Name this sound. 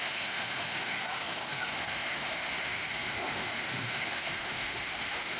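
hair dryer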